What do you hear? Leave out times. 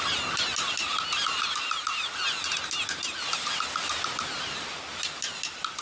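Closing bars of a track, fading out.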